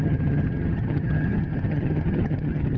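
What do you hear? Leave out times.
Can-Am Commander 1000 side-by-side's V-twin engine running steadily as it drives along a dirt trail, heard from the driver's seat of the open cab. The engine note rises and falls a little as the throttle changes.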